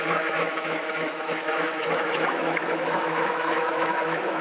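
Handheld stick blender motor running steadily while immersed in a bucket of cold process soap batter, blending in titanium dioxide.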